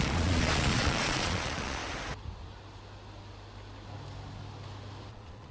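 Water splashing and sloshing as a polar bear lunges through shallow water, loud for under three seconds and then cutting off abruptly. A quieter low steady hum follows.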